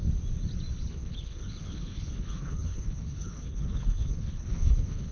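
Outdoor ambience of small birds chirping in many short, quick calls over a steady high-pitched ringing, with a low rumble underneath that swells briefly near the end.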